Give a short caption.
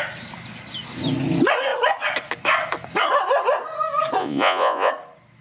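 Puppy whining and yelping in short, high cries that come in groups.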